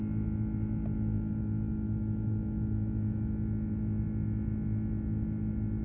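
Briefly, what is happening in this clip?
Airbus A330-300 jet engine running at takeoff thrust, heard from inside the cabin beside the engine: a loud, steady drone with several held tones through the takeoff roll and climb-out.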